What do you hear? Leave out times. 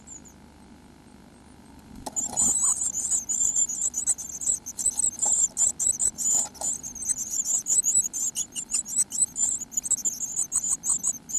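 Blue tit nestlings begging.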